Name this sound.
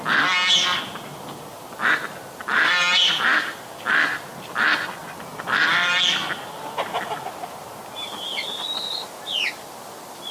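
waterfowl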